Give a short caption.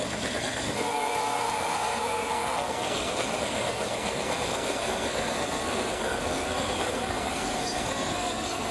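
Two CSX diesel freight locomotives passing: the horn sounds two long blasts.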